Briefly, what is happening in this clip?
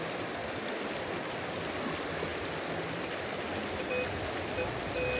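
Steady rush of a waterfall and stream.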